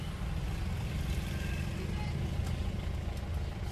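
Engine and road noise heard inside the cabin of a moving car: a steady low drone.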